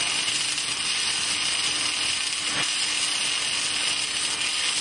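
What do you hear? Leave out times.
Welding arc from the torch of an HK-5W oscillating auto welding carriage, sizzling steadily as it lays a bead and throws spatter.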